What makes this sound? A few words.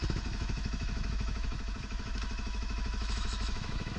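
dirt bike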